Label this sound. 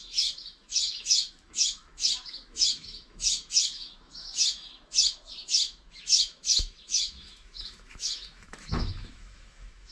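bird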